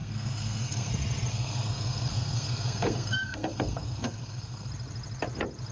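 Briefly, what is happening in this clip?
1995 Mustang GT's 5.0-litre (302) V8 idling with a choppy beat from a misfire the owner has not yet traced.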